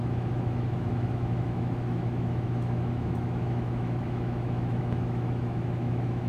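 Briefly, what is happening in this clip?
Steady low mechanical hum.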